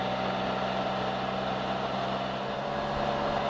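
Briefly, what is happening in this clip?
Can-Am Spyder three-wheeled motorcycle cruising steadily at around 30 to 40 mph: a steady engine and road drone with a constant higher hum above it.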